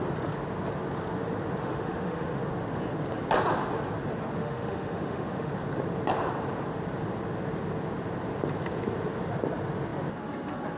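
Two sharp cracks of a hard cricket ball being struck in practice nets, about three seconds apart, over a steady background hum. A couple of lighter knocks follow later.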